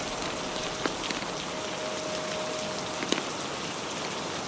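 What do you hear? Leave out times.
Steady rain hiss with irregular sharp crackles and pops from a burning wood fire.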